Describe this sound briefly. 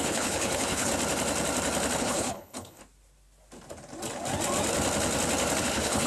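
Bernette electric sewing machine sewing a zigzag stitch along a raw fabric edge to keep it from fraying.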